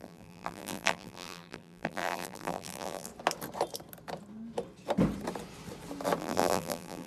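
Corrugated plastic drain hose and braided steel water-supply hose rubbing and scraping as they are handled and pushed into place, with scattered small clicks and a dull thump about four and a half seconds in.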